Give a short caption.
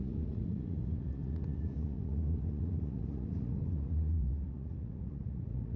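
Engine and road rumble inside a moving car's cabin, with the engine pitch rising and falling as it drives, and heavy trucks close by in the next lanes.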